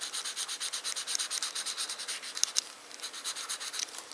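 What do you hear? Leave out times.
Felt-tip marker scribbling rapidly on paper while colouring in.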